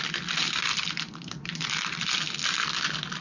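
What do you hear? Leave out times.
Plastic wrapper crinkling in several spells with short quieter gaps, as an individually wrapped Swiss roll snack cake is handled and opened by hand.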